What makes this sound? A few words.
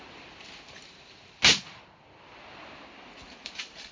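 gunshot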